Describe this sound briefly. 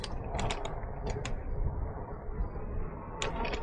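Electric bike being ridden, its parts giving irregular sharp clicks and rattles over a steady low rumble of riding noise.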